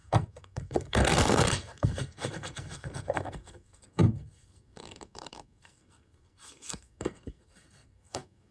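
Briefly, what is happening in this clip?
Tarot cards being shuffled by hand.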